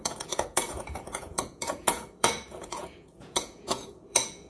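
A spoon clinking and scraping against a bowl while stirring minced garlic, ginger and brown sugar together, in quick irregular taps several times a second.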